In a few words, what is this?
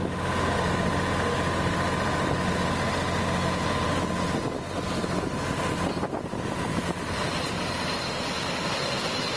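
cane harvester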